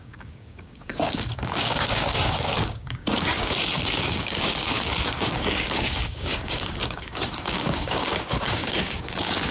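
A plastic postal mailer bag being torn open and rustled, a dense crinkling and tearing that starts about a second in and runs in uneven bursts until shortly before the end.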